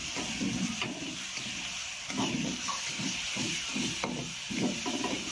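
A ladle stirring and scraping food in a hot iron wok, with repeated strokes a few times a second over a steady sizzle of frying.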